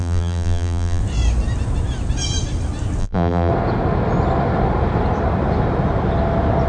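Low-level background ambience track: a few short bird calls over a low rumble, then an abrupt splice about three seconds in to a steady hum with faint tones.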